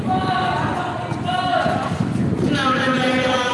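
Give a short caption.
Voices of players and spectators calling out across a basketball court, with a basketball bouncing on the concrete floor as it is dribbled.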